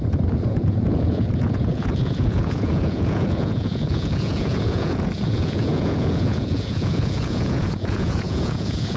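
Loud wind rushing and buffeting over an action camera's microphone during a fast downhill ski run, over the hiss of skis sliding on packed snow. It starts abruptly as the run begins and stays steady.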